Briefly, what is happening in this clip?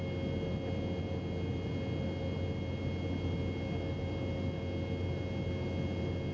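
Cabin noise inside a Boeing 717 in flight: the steady drone of its rear-mounted Rolls-Royce BR715 turbofans and the rush of air, with a few steady whining tones on top.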